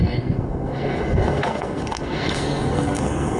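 Footsteps on wet sand, with a few soft clicks over a low, steady outdoor rumble.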